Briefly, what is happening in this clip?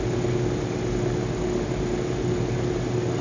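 Steady background hum and hiss of a room, with a low steady tone and no distinct sounds.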